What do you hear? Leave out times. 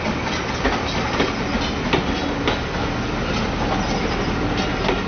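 LMS Fowler 3F 'Jinty' 0-6-0 tank steam locomotive pulling away from a stand.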